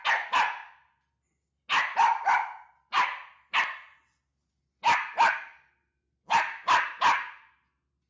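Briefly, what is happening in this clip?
West Highland white terrier puppy barking in quick runs of two to four sharp barks, with short silent pauses between runs.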